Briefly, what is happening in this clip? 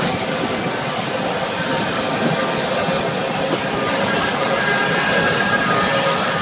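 Moped riding at a steady speed: its small engine running evenly under wind and road noise.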